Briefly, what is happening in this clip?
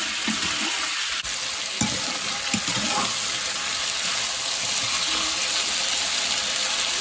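Food frying in oil in a steel pan over a wood fire, with a steady sizzle and a few sharp knocks of a metal spatula against the pan.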